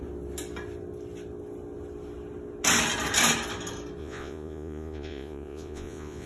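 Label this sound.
sheet pan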